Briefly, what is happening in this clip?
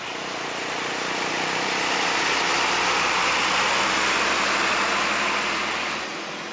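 Heavy diesel trucks driving past close by on a highway: engine drone with tyre and road noise. The sound changes suddenly several times as separate passes are cut together.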